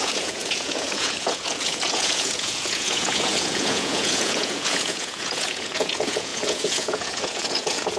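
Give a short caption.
Small waves breaking and washing over a cobble-and-pebble beach, with stones clicking and rattling throughout.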